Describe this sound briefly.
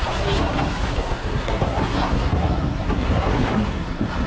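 Steady wind rumble on the microphone over the rushing hiss of water along the hulls of a Nacra F18 catamaran sailing.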